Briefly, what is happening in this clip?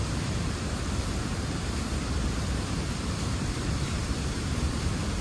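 Water rushing out through an open dam gate, a steady, unchanging noise.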